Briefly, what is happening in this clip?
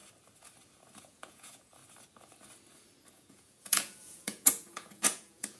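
Scattered metallic clicks and scrapes of hand tools and screws as the fixing screws are refitted on a lawnmower engine's starter.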